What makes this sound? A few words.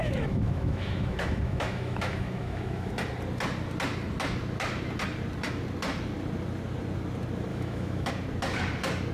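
robot motor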